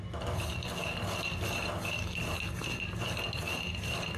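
Raw peanuts being stirred in a nonstick kadhai with a silicone spatula, the nuts clicking and rattling against the pan as they dry-roast.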